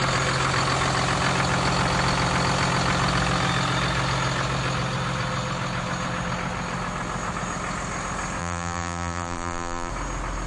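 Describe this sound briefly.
Hino 268 medium-duty box truck's inline-six diesel engine idling steadily.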